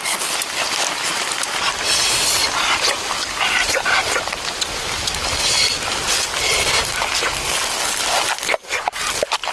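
Wooden pestle pounding and stirring shredded green papaya salad in a mortar: a dense, wet, crunchy rustle, with sharper separate knocks of the pestle against the mortar from about eight seconds in.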